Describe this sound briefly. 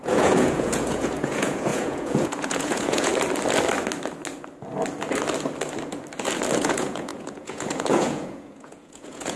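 Plastic packaging and cardboard box flaps crinkling and rustling as a parcel is unpacked by hand, in irregular bursts with short pauses.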